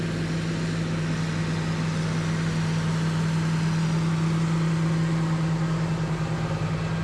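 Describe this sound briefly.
John Deere 8530 tractor's six-cylinder diesel engine running steadily under load, pulling a seven-bottom moldboard plough through the soil. Its note rises.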